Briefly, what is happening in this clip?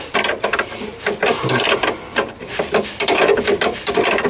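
A ratchet wrench clicking in repeated back-and-forth strokes as it runs a new nylon-insert lock nut down onto a car's stabiliser bar link.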